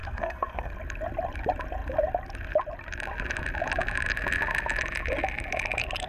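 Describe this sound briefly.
Water rushing and gurgling over a camera housing dipped at and below the surface as a dinghy moves along, with a steady hum underneath.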